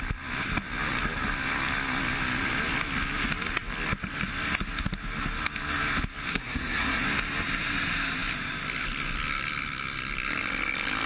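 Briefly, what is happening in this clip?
Motocross bike engine running hard from an on-bike camera, the revs rising and falling with throttle and gear changes, under heavy wind rush on the microphone.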